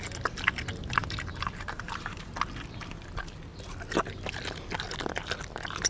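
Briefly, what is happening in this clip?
Australian Kelpie chewing a chunk of raw meat close to the microphone: a run of wet clicks and smacks as it bites and works the meat.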